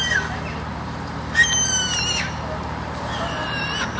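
Gulls calling: three high, drawn-out calls that slide down in pitch, the middle one the loudest, over a low steady hum.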